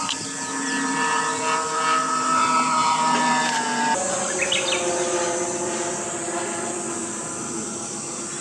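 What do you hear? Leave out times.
Radio-controlled twin-engine Cessna 310 scale model in flight.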